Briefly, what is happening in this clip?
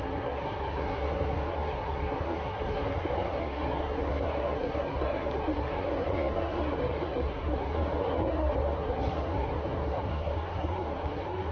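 Hankyu 5300 series resistor-controlled electric train running, heard from inside the passenger car.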